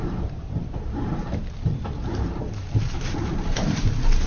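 A dove cooing low in the background, with a few faint clicks of a spoon against a bowl near the end.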